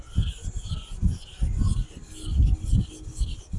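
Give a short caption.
Nakiri knife blade being stroked back and forth on a 1000-grit whetstone.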